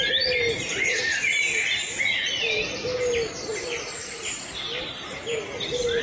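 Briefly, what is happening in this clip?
Many birds chirping and singing together in bare trees, lots of short overlapping calls, with a lower call repeating underneath.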